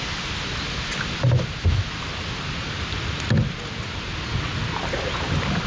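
Canoe being paddled on a calm river: a steady hiss of water, with a few dull thumps, two close together about one and a half seconds in and another about three and a half seconds in.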